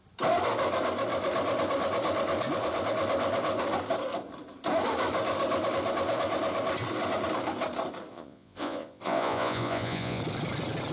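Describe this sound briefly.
Ford 8N tractor's four-cylinder flathead gasoline engine starting and running on fuel squirted by hand into a gummed-up carburetor, its first run after seven years sitting.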